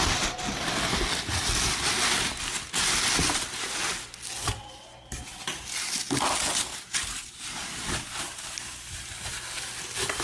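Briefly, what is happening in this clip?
Plastic wrapping and foam packing crinkling and rustling as they are pulled out of a cardboard box around a wheel, with scattered knocks and scrapes against the box.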